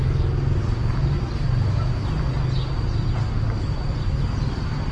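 Outdoor ambience: a steady low rumble like distant traffic, a thin steady high tone, and scattered short chirps of birds.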